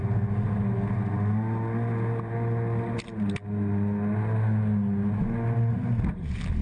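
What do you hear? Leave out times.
Motorboat engine running under way.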